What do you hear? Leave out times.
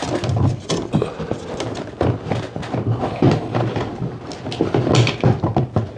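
A bladeless ceiling fan's body rubbing, clicking and knocking against its ceiling mounting base as it is shifted around to line up with the notches.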